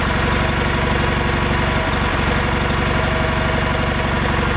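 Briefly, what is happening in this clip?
A John Deere 318's two-cylinder Onan engine running steadily.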